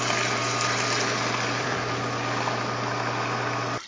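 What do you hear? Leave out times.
A kitchen knife chopping green papaya on a wooden cutting board: a quick series of sharp knocks.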